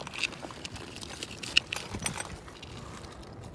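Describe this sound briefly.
Footsteps crunching over a shoreline of pebbles, broken glass and pottery shards.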